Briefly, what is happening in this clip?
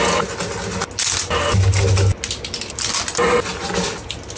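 Makeup brushes being washed in a sink.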